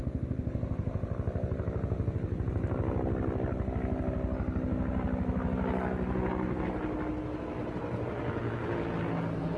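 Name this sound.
motor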